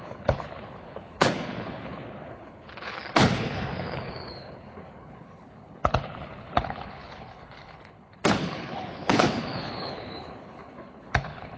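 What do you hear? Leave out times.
Aerial firework shells bursting: about ten sharp bangs at irregular intervals, each trailing off in a long rumbling echo.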